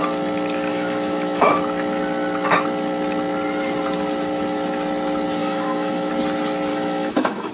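Espresso machine pump humming steadily while a shot pours, then cutting off abruptly with a few clicks near the end. Two sharp clicks about a second apart come around one and a half seconds in, the first the loudest sound of all.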